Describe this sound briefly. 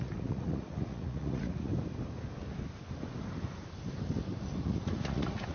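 Wind buffeting the microphone of a camera riding a moving chairlift: a steady, rough low rumble, with a few faint clicks.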